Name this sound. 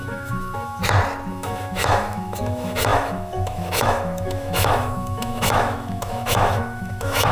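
knife chopping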